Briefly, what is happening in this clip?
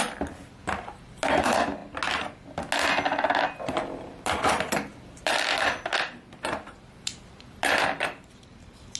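Small brass and metal binocular parts (rings, eyepiece barrels and lens cells) clinking and clattering as they are dropped one after another into a plastic tub. The clinks come irregularly.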